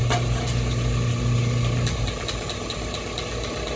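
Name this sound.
electrical hum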